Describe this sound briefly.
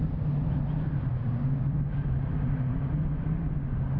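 Jet airliner passing close by with its engines running. A high whine climbs early on.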